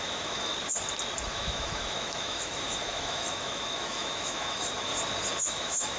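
Insects chirping in the dark: short, high chirps, one about a second in and a quick run of several more near the end, over a steady high-pitched hum.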